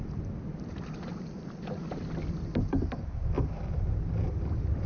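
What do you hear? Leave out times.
Wind rumbling on the camera microphone and water slapping against a kayak hull during a fight with a fish on a conventional trolling reel, with scattered knocks and clicks from the rod and reel being handled.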